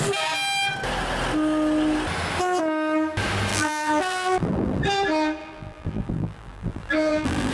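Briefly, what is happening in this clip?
A run of two-tone train horn blasts from several British diesel trains, among them First TransPennine Express Class 185 units: short steady toots alternating between a higher and a lower note, repeated many times, with sudden cuts between trains and the noise of trains running in the gaps.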